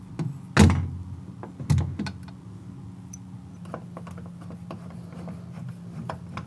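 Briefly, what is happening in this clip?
Sharp clicks and knocks as a raised handle and latch are fitted onto an aluminum sliding glass door panel.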